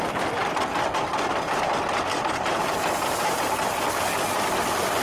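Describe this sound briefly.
Small grain thresher belt-driven by a horse treadmill, running with a steady, dense mechanical clatter and whir as wheat bundles are fed into its cylinder.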